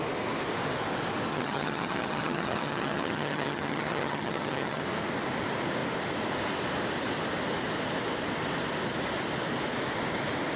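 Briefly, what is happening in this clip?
Water pouring over a weir and churning in the pool below: a loud, steady rush.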